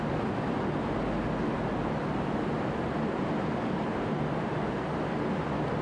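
A steady, even rumble of diesel railcars at a station, with a low hum under it, as a V/Line VLocity diesel multiple unit pulls away.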